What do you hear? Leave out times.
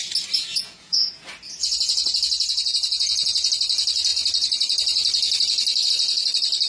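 A Fischer's lovebird singing a long, rapid, high-pitched chattering trill (ngekek) with phrases copied from the cililin.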